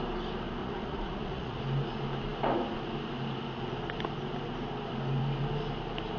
Raseiniai, Lithuania, sculpture
contact microphones on a metallic sculpture. raining.